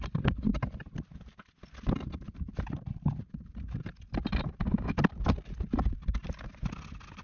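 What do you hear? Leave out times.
Irregular knocks and clatter of plumbing tools and pipe fittings being handled on pipework and wooden slats, over a continuous close rustle and rumble of handling.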